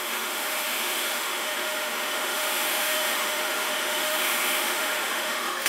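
A handheld heat gun blowing: a steady rush of air with a faint whine. It is switched off with a click about five and a half seconds in.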